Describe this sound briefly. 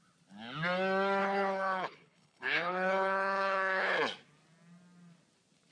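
A heifer mooing.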